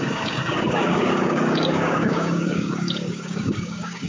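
A motor vehicle's engine running close by, building about a second in, holding steady, then fading away near the end as it passes.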